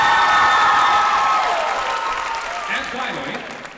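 Theatre audience applauding with high-pitched cheering, loud at first and dying down over the last two seconds.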